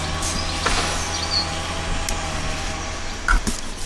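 A steady low mechanical hum runs throughout, with a single sharp click about two seconds in. Near the end there are low knocks and wind buffeting on the microphone as the camera is moved.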